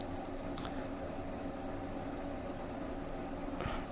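A cricket chirping steadily, a fast, even pulse of high chirps about eight a second, over a faint low hum, with a few faint clicks.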